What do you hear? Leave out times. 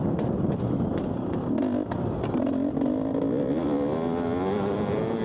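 Enduro dirt bike's engine running hard over a rough forest trail, with frequent short knocks and rattles from the bumps.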